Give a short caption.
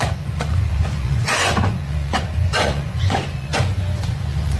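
Scattered sharp clinks and knocks of a steel spoon against a terracotta bowl, about ten of them at uneven intervals, over a steady low hum.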